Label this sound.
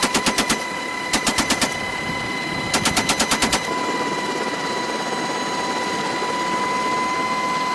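machine gun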